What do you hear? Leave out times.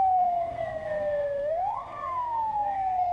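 Police vehicle sirens wailing.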